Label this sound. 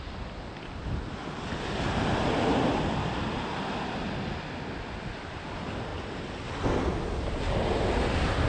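ocean waves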